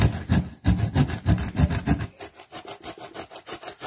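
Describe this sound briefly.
Boiled beef heart being grated on a metal hand grater.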